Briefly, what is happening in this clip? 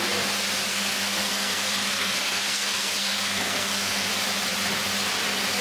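High-velocity dog grooming dryer (pulseur) blowing a loud, steady rush of air over a steady motor hum, drying a large dog's thick undercoat.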